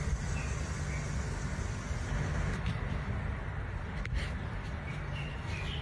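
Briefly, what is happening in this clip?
A felting needle stabbed rapidly and repeatedly into wool roving on a bristle brush mat.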